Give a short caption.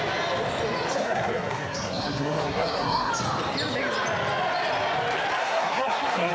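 Basketball game in a gymnasium: the ball bouncing on the hardwood court over steady crowd chatter, echoing in the large hall.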